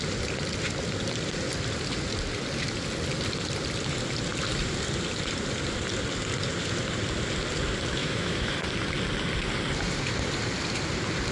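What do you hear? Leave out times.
Steady rushing water noise from the South Fork American River in major flood.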